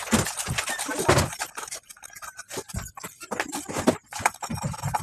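Screwdriver working the screws of an active speaker's metal amplifier back panel, a run of irregular clicks, scrapes and rattles.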